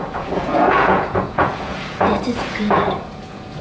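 Kitchen clatter: about five sharp knocks and clinks of dishes and cupboard doors in three seconds, the loudest about a second in, with indistinct voice sounds.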